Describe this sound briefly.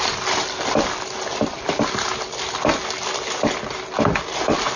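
Gloved hands kneading and mixing a raw ground-meat meatloaf mixture in a dish, giving irregular slaps and knocks with a few heavier thumps.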